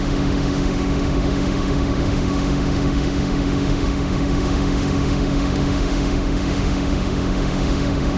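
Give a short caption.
Small motorboat's engine running steadily at cruising speed, a constant drone, with wind rushing over the microphone.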